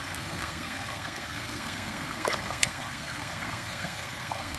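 Shallow stream trickling steadily over rocks, with two brief sharp clicks a little past halfway.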